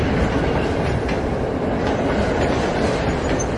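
Train rolling along rails: a steady rumble with faint clicks of the wheels.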